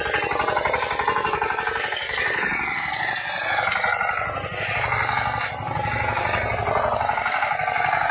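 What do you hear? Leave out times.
Two-wheel walking tractor engine running steadily with a fast, even pulse while it pulls a disc plough through the soil.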